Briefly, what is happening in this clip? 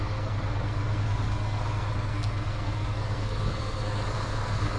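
Infiniti QX30 engine idling steadily, with a constant low hum.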